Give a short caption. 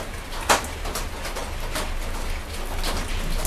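Light, irregular clicks and ticks of a plastic paintbrush handle dabbing and scraping two-part epoxy onto a thin aluminium plate, over a low steady hum.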